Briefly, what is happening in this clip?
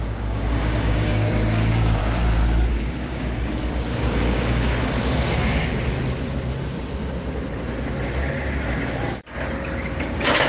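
Road traffic: a small truck and cars driving past. After a cut, a tracked excavator's diesel engine running as its grapple grabs logs.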